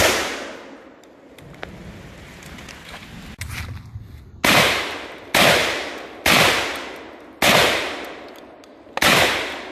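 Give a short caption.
Citadel Boss 25 semi-automatic 12-gauge shotgun firing about twenty shots.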